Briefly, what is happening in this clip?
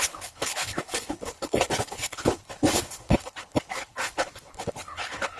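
Trowel scraping and spreading tile adhesive on a wall in quick repeated strokes.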